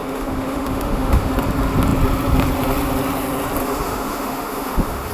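Harbor Freight Neptune RC boat's stock electric motor buzzing steadily as the distant boat runs at speed across the water.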